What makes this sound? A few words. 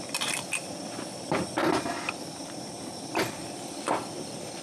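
coffee grinder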